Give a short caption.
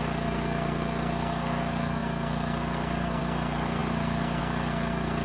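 John Deere LX178 garden tractor's liquid-cooled Kawasaki engine running on its freshly rebuilt carburetor.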